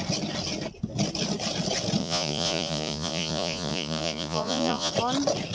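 Stone pestle grinding cumin and salt in a glazed clay bowl: continuous rough scraping and grating strokes, with a short pause about half a second in. A brief wavering voice is heard about four and a half seconds in.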